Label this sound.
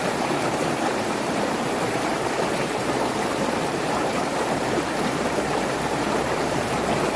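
stream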